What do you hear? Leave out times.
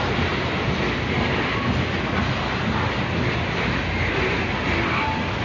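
Coal train's freight cars rolling past: a steady noise of steel wheels running on the rails, without distinct rail-joint clicks.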